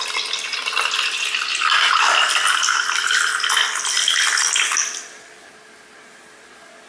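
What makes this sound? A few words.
pouring liquid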